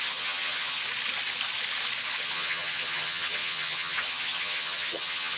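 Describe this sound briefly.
Garden koi pond waterfall: a steady rush and splash of water pouring into the pond.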